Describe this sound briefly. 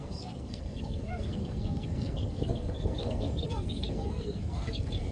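Many small birds chirping: a dense stream of short, high chirps over a steady low rushing noise.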